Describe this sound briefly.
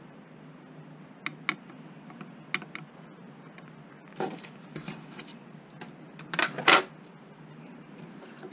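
Scattered small clicks and taps as a circuit board and soldering iron are handled during soldering.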